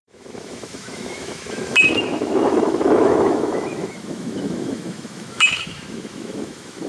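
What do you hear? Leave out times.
Metal baseball bat striking pitched balls in batting practice.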